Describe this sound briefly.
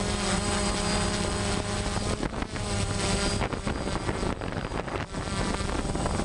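DJI Phantom quadcopter's electric motors and propellers buzzing, recorded from the drone's own camera as it hovers low and comes down to land. The pitch wavers as the motors adjust their speed, with some wind rush on the microphone.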